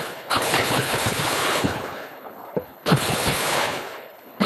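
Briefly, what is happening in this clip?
Airsoft guns firing on full auto, a run of about six bursts that each start sharply and fade away.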